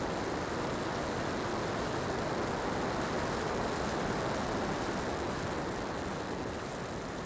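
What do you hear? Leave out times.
Onboard sound of an HK Skipper electric RC floatplane in flight: its electric motor and propeller running steadily under a heavy rush of wind over the camera.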